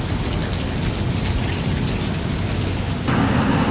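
Rain falling, a steady hiss with faint patters; a little past three seconds in it suddenly becomes louder and fuller.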